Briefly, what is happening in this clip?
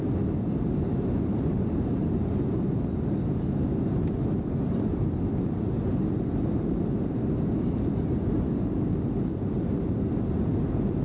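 Cabin noise of a Boeing 737 at takeoff thrust, heard from a seat over the wing: a steady, loud, deep rumble of the jet engines and the rolling aircraft.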